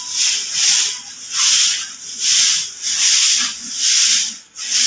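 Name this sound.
broom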